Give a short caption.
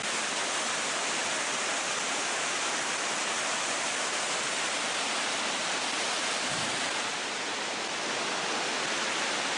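Albion Falls, a stepped cascade waterfall, rushing steadily as water tumbles down over the rock ledges.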